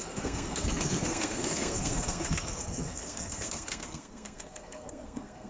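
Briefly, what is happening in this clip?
A flock of domestic flying pigeons taking off from the loft.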